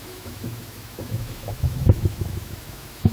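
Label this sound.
thumps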